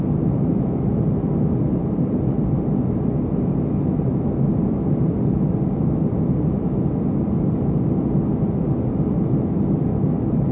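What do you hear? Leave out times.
Steady low rumble of jet engines running, holding level with no rise or fall.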